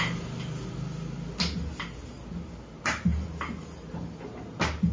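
Rolling pin clicking and knocking against the rolling board while roti dough is rolled out: a series of sharp, irregular clicks, roughly one every second, some coming in quick pairs.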